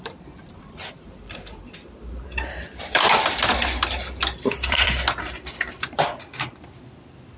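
Close handling noise: scattered small clicks, then a burst of rubbing and scraping from about two and a half to five seconds in, as the phone or camera is moved around. No machine is running.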